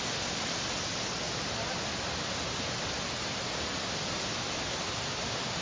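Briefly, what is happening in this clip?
Kapuzbaşı waterfall rushing steadily: an unbroken hiss of falling water, strongest in the high range, with no change in level.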